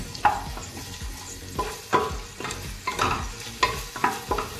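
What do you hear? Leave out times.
Sliced onions sizzling in hot oil in a pressure cooker while a spatula stirs them, knocking and scraping against the pot irregularly. They are being sautéed until soft.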